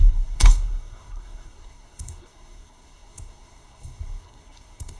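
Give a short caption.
Typing on a computer keyboard: a few separate keystrokes.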